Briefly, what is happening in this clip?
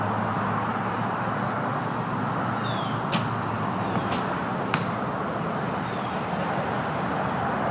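Arrows being shot on an archery range, with a handful of sharp knocks of arrows striking.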